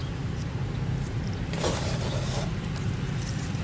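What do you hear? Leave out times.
Hands working potting mix around a grafted desert rose (adenium) in its pot: soft rustling and small crunches.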